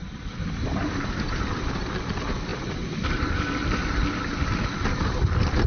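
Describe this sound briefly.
Mountain bike riding fast down a dirt singletrack: knobby tyres rolling over dirt and dry leaves, with the bike rattling over bumps, and wind rumbling on the microphone.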